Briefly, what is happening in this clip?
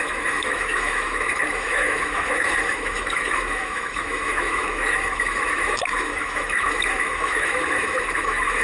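Pool water lapping and gurgling around a half-submerged camera, a steady wash of water noise. A few sharp knocks cut through it.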